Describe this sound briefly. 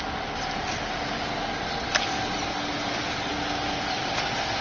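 Volkswagen hatchback's engine running as the car drives slowly up and pulls in, its steady hum growing gradually louder as it approaches.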